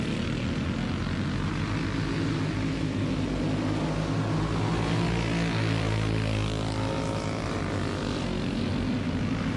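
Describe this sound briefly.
Several racing go-kart engines running at speed as the pack passes on the dirt track, a buzzing mix of small engines whose pitch rises and falls as karts come by and go away.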